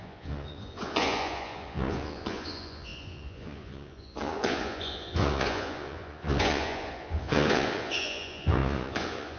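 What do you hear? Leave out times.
A long squash rally: the ball is struck by the rackets and smacks off the walls.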